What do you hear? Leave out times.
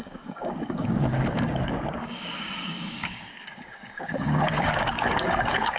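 Scuba diver breathing through a regulator underwater.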